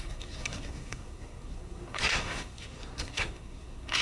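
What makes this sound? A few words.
rustling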